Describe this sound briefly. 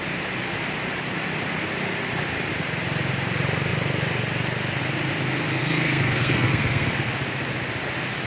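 Steady road traffic noise with vehicle engines passing.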